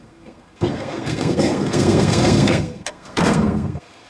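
Pickup truck engine running with a rough rattle for about two seconds, then one sharp, loud bang.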